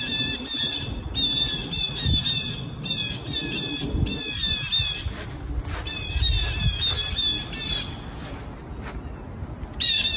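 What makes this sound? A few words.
bird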